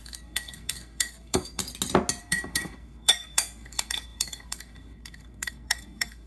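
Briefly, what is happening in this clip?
A spoon clinking and scraping against a bowl as thick cocktail sauce is spooned out into a glass cup.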